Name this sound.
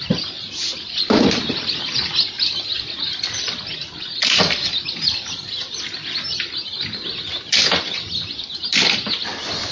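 chicks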